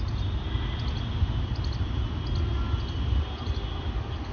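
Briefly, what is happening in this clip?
Birds chirping over a low outdoor background.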